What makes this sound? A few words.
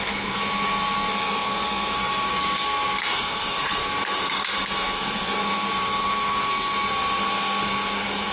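tube clamp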